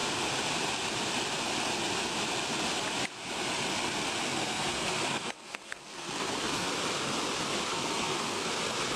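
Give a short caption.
Steady rushing of a tall waterfall, an even wash of water noise.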